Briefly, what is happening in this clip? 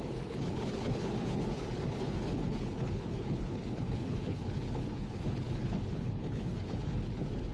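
Steady tyre and road noise from a Tesla electric car driving on a wet road, heard from inside the cabin, a low rumble with a hiss of spray and rain and no engine sound.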